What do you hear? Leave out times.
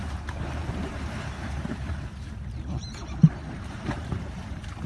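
Water splashing and sloshing as horses wade through a shallow pond, with wind buffeting the microphone. A few short knocks.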